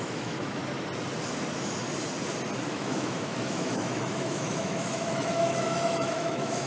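A 2018 Honda PCX125 scooter's single-cylinder engine running with a steady rumble. A thin whine rises about three and a half seconds in and fades near the end.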